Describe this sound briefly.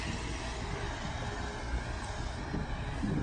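A motor vehicle driving past on the road.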